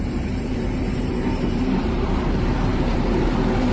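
Steady low rumble of a ship's engines and machinery heard on deck, with a faint constant hum over it.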